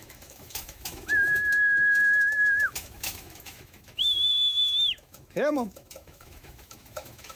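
A person whistling two long, steady notes, the second higher and shorter than the first, to call racing pigeons in to the loft.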